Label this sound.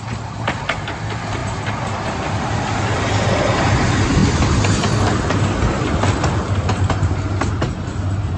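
steam train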